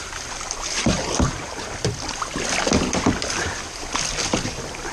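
Kayak paddling: a double-bladed paddle dipping and splashing in the river beside a plastic sit-on-top kayak, with a few sharp knocks and splashes, two about a second in and a quick cluster about three seconds in, over steady water noise.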